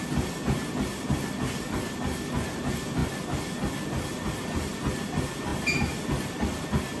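Treadmill with a person jogging on it: even, rapid footfalls on the belt over the running deck, with a thin steady whine from the machine.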